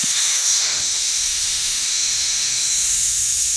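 Air hissing steadily out of a car tire's open valve stem with the valve core removed: the tire deflating.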